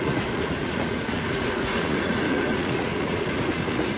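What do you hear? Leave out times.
Passenger coaches of a departing train rolling past close by, their wheels clattering on the rails.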